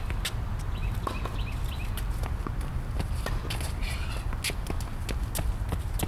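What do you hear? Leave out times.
Tennis rally on a hard court.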